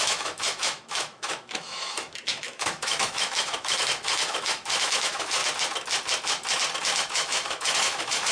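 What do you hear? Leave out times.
Sears Medalist Electric 12 electric portable typewriter, a Smith-Corona 5TE mechanism, being typed on: fast runs of sharp typebar strikes.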